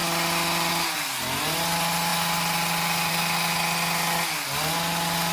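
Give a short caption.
Stihl petrol hedge trimmer.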